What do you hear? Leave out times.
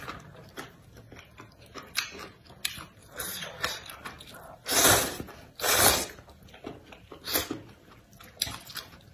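Noodles in spicy broth being slurped up from chopsticks.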